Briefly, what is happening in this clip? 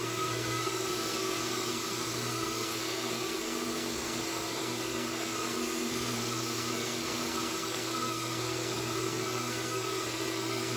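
A floor sanding machine running on a hardwood floor with its canister dust vacuum drawing through the hose: a steady motor whine and suction hiss.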